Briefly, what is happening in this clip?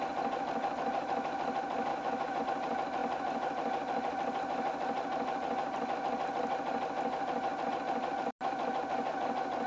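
Husqvarna Viking Platinum 770 computerized sewing machine running steadily, stitching an automatic buttonhole with its sensor buttonhole foot: a steady motor tone over the fast, even rhythm of the needle.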